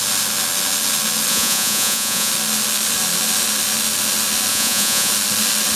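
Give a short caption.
MIG welding arc on 0.9 mm car-body sheet steel.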